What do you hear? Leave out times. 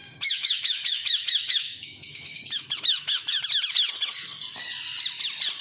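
A group of young lutino Indian ringneck parakeets squawking together.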